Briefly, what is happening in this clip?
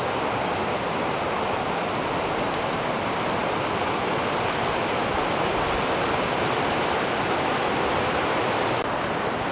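Mountain stream rushing over rocks, a steady even roar of water.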